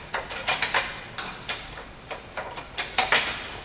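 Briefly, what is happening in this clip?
Short clicks and knocks from a Smith machine's pull-up bar and frame under a man doing pull-ups.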